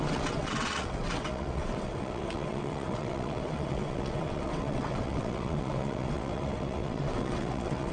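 Bus on the move: steady engine and road rumble, with a brief high-pitched burst about a second in.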